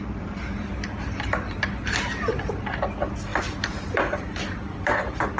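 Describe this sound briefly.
Sharp, irregular clicks and clinks of a small metal tool working screws in the plastic mounting base of a patient monitor, over a steady low hum.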